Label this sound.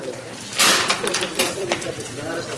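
coconut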